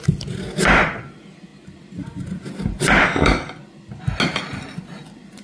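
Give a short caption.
Kitchen knife slicing a carrot into rounds on a wooden cutting board: about five separate chops at uneven intervals, each a short knock of the blade meeting the board.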